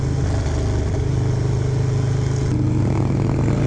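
Harley-Davidson Low Rider S V-twin running steadily at road speed, with wind rush across the microphone. The note shifts slightly near the end.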